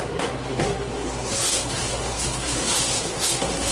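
Plastic shopping bags and packaging rustling and crinkling in a few short bursts as items are handled, over a steady low hum.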